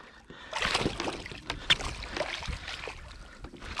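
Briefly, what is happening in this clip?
Irregular knocks, bumps and clatter on a fishing kayak, from gear and a freshly landed fish being handled on deck.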